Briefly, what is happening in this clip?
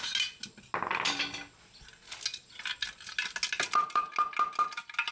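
A hammer beats rapidly on a flathead screwdriver or bar driven into a catalytic converter's metal shell, breaking up the clogged ceramic honeycomb inside. The blows come in four bursts with clanging and ringing metal, and lighter taps and clinks of loose pieces fall in the pauses.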